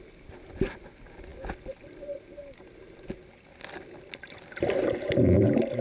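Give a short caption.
Muffled underwater sound heard through a GoPro's waterproof dive housing: faint water movement with a few sharp clicks.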